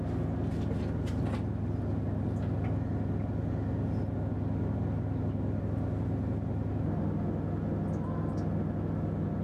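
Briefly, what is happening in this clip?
Haier top-loading automatic washing machine running its spin cycle with a full load: a loud, steady hum as the drum spins. The load is evenly balanced, so the drum runs smoothly without knocking against the tub wall.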